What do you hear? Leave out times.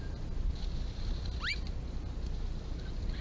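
Birds calling.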